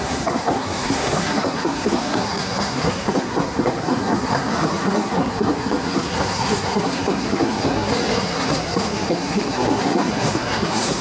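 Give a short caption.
A Class 458/5 Juniper electric multiple unit running past on the rails, its wheels clattering in a rapid stream of clicks over the track.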